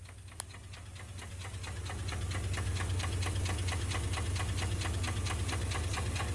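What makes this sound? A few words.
car engine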